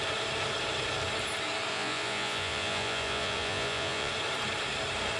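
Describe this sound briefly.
Milling machine running steadily while drilling into a steel shaft, its spindle gearing giving a continuous steady whine.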